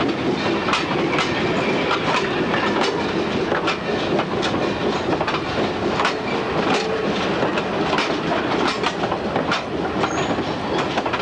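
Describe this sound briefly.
Passenger coaches and a caboose rolling past at close range, their wheels clicking steadily over the rail joints over a continuous rumble of wheels on rail.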